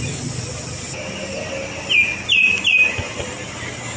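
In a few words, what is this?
bird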